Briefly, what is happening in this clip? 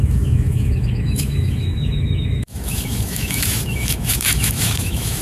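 Outdoor ambience in grassy ground.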